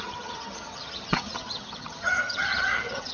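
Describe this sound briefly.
Small birds chirping.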